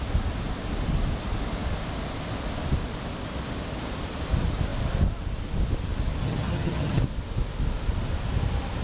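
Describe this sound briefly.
Waterfall pouring into a rock pool close by: a loud, steady rush of falling water, with wind rumbling on the microphone.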